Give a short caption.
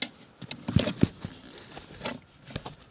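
Irregular small metallic clicks and taps from the clutch master cylinder's threaded pushrod and clevis being turned and fitted by hand against the clutch pedal.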